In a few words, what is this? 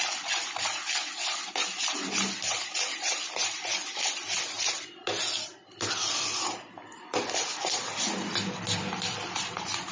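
spoon stirring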